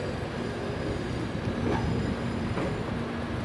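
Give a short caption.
Class 923 'Doctor Yellow' Shinkansen train rolling slowly over a level crossing: a steady rumble and hum from the cars.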